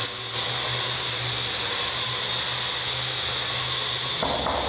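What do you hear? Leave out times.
A steady hiss-like noise runs throughout.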